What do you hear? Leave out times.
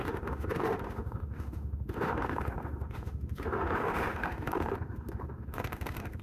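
Snails and a splash of water tipped from a plastic bucket onto lotus leaves, with shells knocking together and the leaves rustling as the snails are spread by hand. The sound comes in irregular stretches.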